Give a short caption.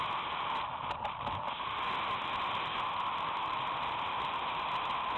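Zip-line trolley's pulleys running at speed along a steel cable.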